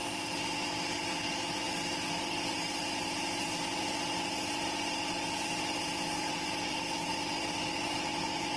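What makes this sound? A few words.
spray gun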